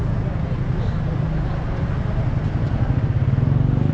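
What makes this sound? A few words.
car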